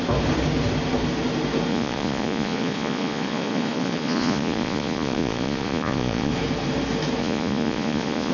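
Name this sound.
appliance hum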